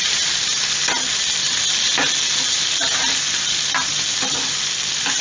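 Sliced onions sizzling in hot oil in a frying pan as they are fried toward golden brown, with a spatula stirring and knocking against the pan about once a second.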